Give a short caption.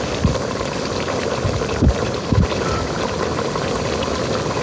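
Pork curry simmering in an aluminium pot over a wood fire, a steady bubbling hiss.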